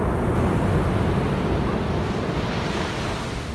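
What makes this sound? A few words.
ocean waves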